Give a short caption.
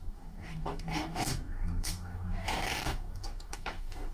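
A sharp knife blade trimming the overhanging end of iron-on wood veneer edge banding flush with a plywood shelf: a run of small clicks and scrapes.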